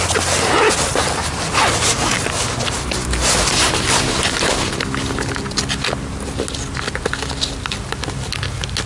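Fabric case of a folding solar panel charger being handled: a zipper pulled on its pocket, fabric rustling and scraping, and scattered small clicks.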